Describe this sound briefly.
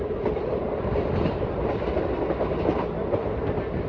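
ICF passenger coach running at speed, heard from on board: a steady rolling rumble of the bogies on the rails, with frequent irregular clicks and clacks of the wheels over rail joints.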